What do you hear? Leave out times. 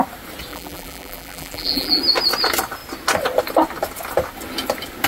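Hens clucking softly and giving short high trilling calls, with runs of quick light tapping.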